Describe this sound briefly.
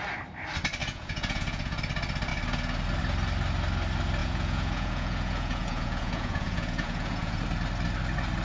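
1924 Ford Model T's four-cylinder engine running steadily as the car is driven off a trailer.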